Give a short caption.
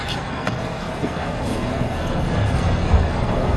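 Car cabin noise while driving: a steady low rumble of engine and tyres heard from inside the vehicle.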